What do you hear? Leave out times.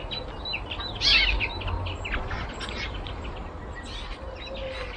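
Small songbirds chirping and twittering in short high calls.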